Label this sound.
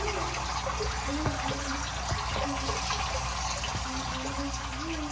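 water spray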